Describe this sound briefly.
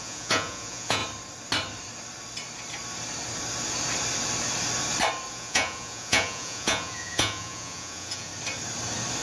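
Hammer blows on the metal of a car's front brake assembly.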